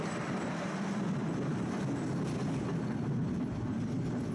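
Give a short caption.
Interior of a Budapest tram at a stop and pulling away.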